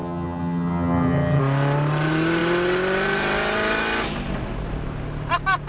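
The turbocharged engine of an all-wheel-drive Mazda Miata, heard from inside the cabin, pulling hard under acceleration, its pitch climbing steadily for about four seconds before it drops off suddenly to a lower steady drone. The driver laughs near the end.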